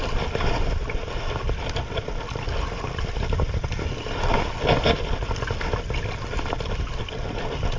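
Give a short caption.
Steady low rumble of wind and water around a small fishing boat at sea, with scattered short knocks and splashes.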